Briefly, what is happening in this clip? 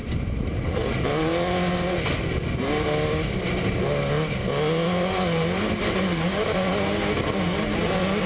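Off-road race car's engine heard from on board while racing across desert terrain, running hard with its pitch rising and falling as the throttle is worked, over constant rushing noise.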